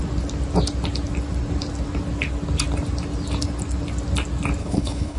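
A calico cat eating wet cat food from a porcelain bowl: faint chewing, heard as irregular small wet clicks and smacks.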